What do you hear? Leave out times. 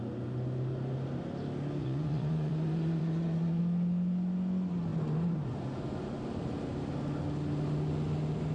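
Aston Martin V12 Vantage's V12 engine accelerating hard.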